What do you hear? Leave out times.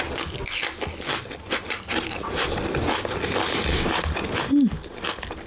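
Close-miked eating: wet chewing and mouth clicks of chicken curry and rice, with fingers squishing through the rice in the bowl.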